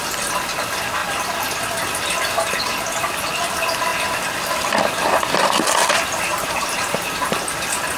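A cat chewing and tearing a sheet of paper: faint at first, then a short burst of crackling, crinkling paper sounds about four and a half seconds in, lasting a second or so.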